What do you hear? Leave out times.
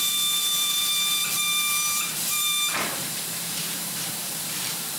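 Compressed-air paint spray gun spraying base coat: a whistling hiss with a steady high tone.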